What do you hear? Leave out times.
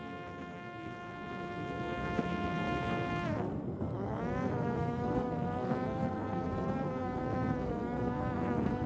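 Parrot Disco fixed-wing drone's electric motor and rear propeller whining steadily in flight, with air rushing past the airframe.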